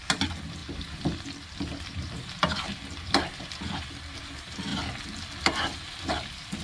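Metal spoon stirring sliced pumpkin in a nonstick frying pan, clacking and scraping against the pan at irregular moments over the soft sizzle of frying.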